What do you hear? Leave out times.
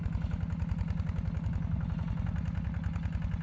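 Yanmar TF120 single-cylinder diesel engine of a walk-behind two-wheel tractor running steadily under load while plowing, a fast, even chugging.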